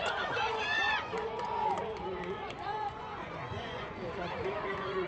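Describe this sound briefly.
Grandstand crowd of spectators at a track race: many overlapping voices talking and calling out at once, with the noise rising in places.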